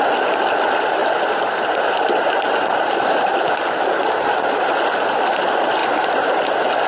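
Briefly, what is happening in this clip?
Steady rush of flowing water, with a few faint ticks.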